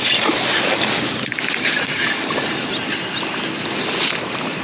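A sharp click about one and a half seconds in, followed at once by a few quick fainter ticks, then a single smaller click near the end, over a steady background hiss.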